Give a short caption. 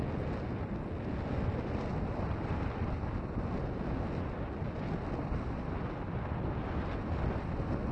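Wind buffeting the microphone on the open-air top deck of a descending cable car: a steady, heavy rushing noise, strongest in the low range.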